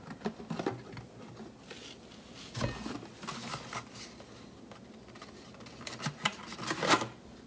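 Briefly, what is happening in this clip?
Hands handling Tassimo pod cartons and plastic T-disc pods.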